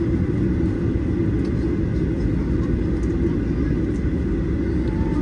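Steady low rumble inside the cabin of a Boeing 737-800 with its CFM56-7B turbofan engines running, heard from a window seat. It holds an even level throughout, with no rise or fall.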